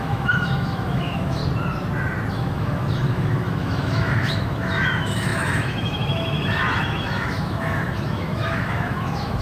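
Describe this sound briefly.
Several birds calling.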